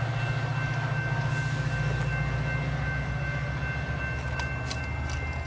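Diesel locomotive engine idling out of sight, a steady low rumble with a faint steady high whine over it. A few light clicks come near the end.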